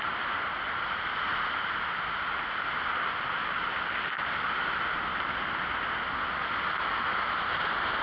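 Steady rushing noise of a bicycle ride: wind over the handlebar-mounted camera's microphone and the tyres rolling on the paved path, with one sharp click about four seconds in.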